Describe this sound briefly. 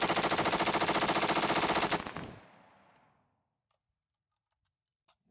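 AR-15-style rifle firing 5.56 hot loads in rapid fire, as fast as the trigger can be worked, to stress-test its bolt carrier group.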